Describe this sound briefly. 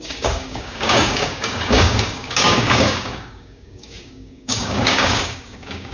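Rummaging through kitchen cabinets for a pan: cabinet doors and cookware shifted and clattering in several loud bursts with short pauses between them.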